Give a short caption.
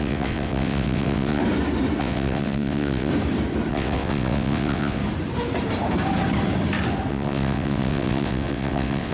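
Freight train of tank cars and covered hoppers rolling past close by: a steady rumble of steel wheels on rail, with repeated clacking as the wheels cross rail joints.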